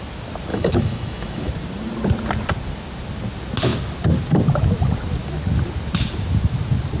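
A small rowboat's hull and wooden oars knocking and creaking in their oarlocks as the angler shifts his weight while playing a heavy hooked fish. Irregular knocks and thuds, the loudest cluster about three and a half to four and a half seconds in.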